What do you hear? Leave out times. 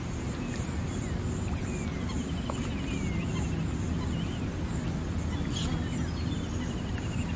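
Birds calling: scattered short chirps and a few quick descending trills, over a steady low rumble.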